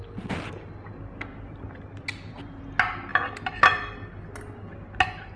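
Metal fork and spoon clinking against a glass serving bowl while noodles are dished out: a run of sharp clinks, each with a short ring, most of them bunched together about two and a half to three and a half seconds in.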